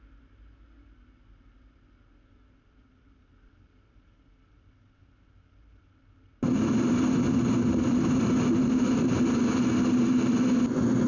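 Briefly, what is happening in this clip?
Car driving on the road.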